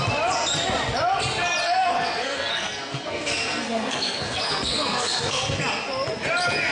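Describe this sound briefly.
Basketball dribbled on a hardwood gym floor amid steady crowd chatter, echoing in a large gym.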